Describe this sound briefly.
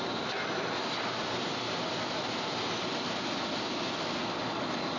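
Steady factory-floor machinery noise: a continuous, even hiss and rumble with a faint high whine and the odd small click.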